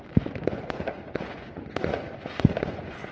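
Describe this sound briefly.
New Year fireworks going off without pause.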